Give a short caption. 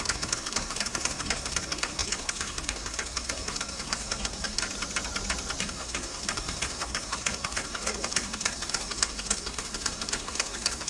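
Wilesco D10 toy steam engine running, its small oscillating cylinder chuffing in a fast, even ticking rhythm.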